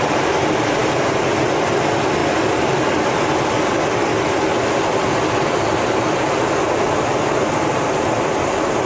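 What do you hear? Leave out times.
Steady jet engine and airflow noise inside an F/A-18 Hornet cockpit in flight, with a constant hum running through it.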